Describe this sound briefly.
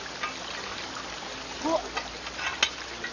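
Shallow stream running over rocks and a small weir, a steady rushing hiss, with scattered short knocks and splashes among the stones.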